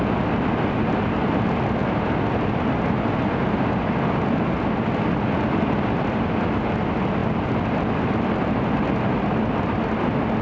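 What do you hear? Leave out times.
Steady in-cabin running noise of an N700 series Shinkansen at high speed in a tunnel: a dense rush over a low hum.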